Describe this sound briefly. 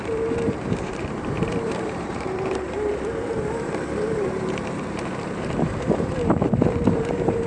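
Wind rushing over the microphone and vehicle noise while riding along a street in traffic, with a wavering tone that shifts in steps throughout.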